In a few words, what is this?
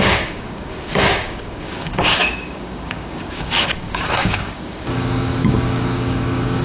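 frying pan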